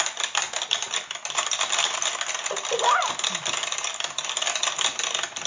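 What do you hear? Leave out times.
Fast, continuous plastic clicking and rattling from the buttons of a Hydro Strike tabletop water game being pressed over and over by two players to fire water at a ping pong ball.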